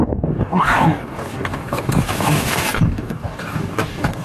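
Wind buffeting the microphone and rustling handling noise as people climb into a car, with scattered clicks and knocks.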